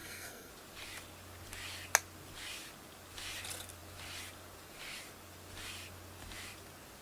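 A pink bristled grooming brush stroking through a cat's short black fur: a soft swish repeated roughly once every three-quarters of a second. A single sharp click about two seconds in.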